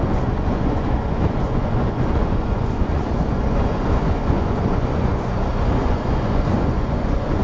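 BMW G310 GS single-cylinder motorcycle cruising at a steady speed: wind rushing over the on-board microphone over a low, even engine and road rumble.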